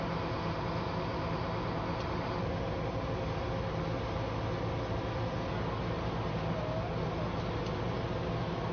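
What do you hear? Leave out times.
Combine harvester running, heard from inside the cab.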